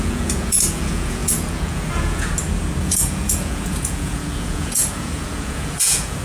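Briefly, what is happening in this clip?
Locking pliers clamping onto and releasing the wire connectors of an old circular saw's wiring: about fifteen sharp metallic clicks and snaps at irregular intervals over a low steady hum.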